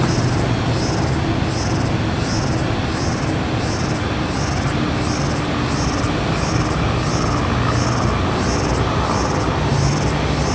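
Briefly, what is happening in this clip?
Bus diesel engine running steadily as the bus drives along the road.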